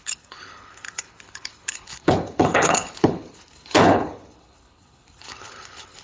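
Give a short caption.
Sharp metallic knocks and clinks of a small-engine carburetor body and a metal pick being handled and tapped while a stuck emulsion tube is worked at. There are a few scattered clicks.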